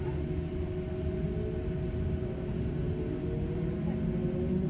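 Cabin of a Mercedes-Benz O405N2 city bus under way: steady low rumble of the engine and driveline with a constant hum, and a whine that slowly rises in pitch from about two seconds in.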